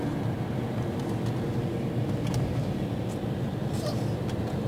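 Steady engine and road noise heard from inside a moving road vehicle, with a few faint clicks in the second half.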